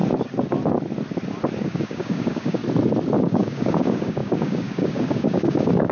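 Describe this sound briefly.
Small waves washing onto a sandy shore, with wind buffeting the microphone in irregular rushes.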